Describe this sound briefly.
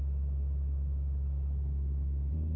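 Cabin noise of a turboprop airliner in flight: the propellers and engines make a loud, steady low drone with a hum of several pitches.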